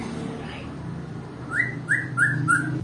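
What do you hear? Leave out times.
African grey parrot whistling.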